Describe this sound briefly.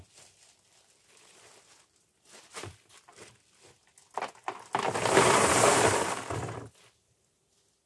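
Gravel poured out of a tall plastic bin onto a tarp.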